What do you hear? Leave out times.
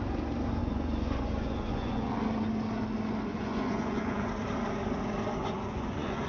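Engines of aerobatic display aircraft flying past overhead.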